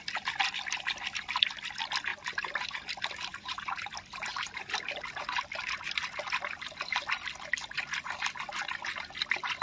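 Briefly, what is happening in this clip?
Water trickling and splashing steadily, like a small stream.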